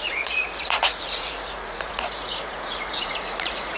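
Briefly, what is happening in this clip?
Rural outdoor ambience: many small birds chirping, with insects and a steady faint background hum. A few sharp clicks stand out.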